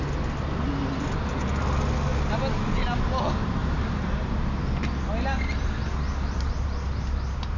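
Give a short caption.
Indistinct talk among people, too faint or muffled for words, over a steady low rumble.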